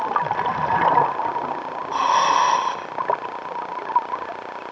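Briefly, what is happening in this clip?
Scuba diver breathing through a regulator underwater.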